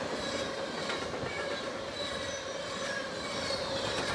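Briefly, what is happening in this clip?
Freight cars rolling past close by: a steady rumble of wheels on rail with a constant squeal from the wheels and regular clicks as the wheels pass over rail joints.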